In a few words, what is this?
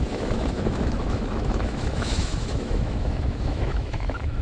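mountain bike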